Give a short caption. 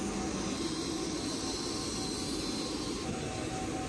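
Steady rumble and hiss of a passenger vehicle's cabin while it runs, with a faint steady whine.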